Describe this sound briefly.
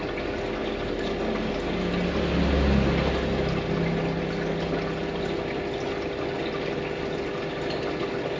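Water trickling and circulating in a goldfish aquarium, a steady watery hiss over a steady low hum.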